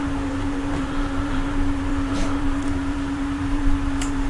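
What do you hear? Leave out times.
A steady low tone with a low hum underneath, with a few faint clicks scattered through, about four, from a computer mouse.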